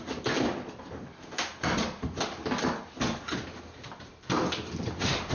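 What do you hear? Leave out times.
Large cardboard box being handled: irregular rustling, scraping and knocks of cardboard.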